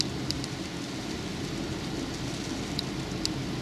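Inside a Toyota Prius (50 series) driving on a wet road: a steady low rumble of tyres and road noise, with a few light ticks of raindrops on the car.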